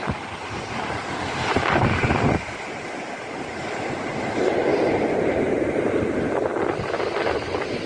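Sea surf washing steadily against a rocky shore, with a brief louder surge about one and a half seconds in and the wash swelling a little past halfway.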